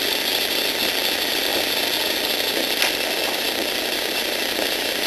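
Lego Technic motor and gear train running steadily as it folds the box's flaps shut, a continuous whirring rattle of plastic gears, with one sharp click about two and a half seconds in.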